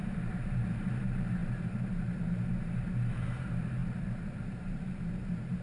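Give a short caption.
Steady engine and road noise of a car driving at a constant speed, heard from a dashcam inside the cabin.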